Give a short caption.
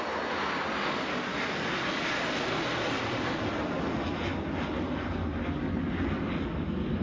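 Jet aircraft engines at climb power during take-off: a loud, continuous rush with a deep rumble.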